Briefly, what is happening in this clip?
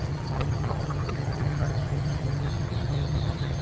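Forest ambience with insects chirping in an even, rapid pulsing rhythm at a high pitch, over a steady low rumble.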